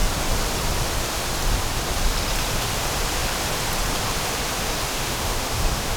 Tempelhof, Berlin, Deutschland - leaves in wind
leaves in wind
(Sony PCM D50)
27 March 2016, ~14:00